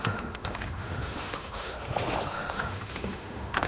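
River water splashing and sloshing as a landing net holding a just-caught barbel is drawn in and lifted from the water, with a quick cluster of clicks near the end.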